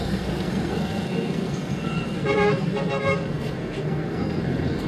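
Busy street traffic heard from inside a vehicle: a steady low engine hum, with a vehicle horn tooting briefly about two and a half seconds in, the loudest sound here.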